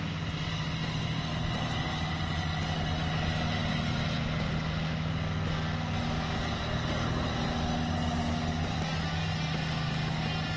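John Deere tractor's diesel engine running steadily under load as the tractor drives through deep mud.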